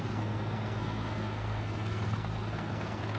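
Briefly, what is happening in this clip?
Large helicopter flying past: a steady drone with a low rotor beat underneath.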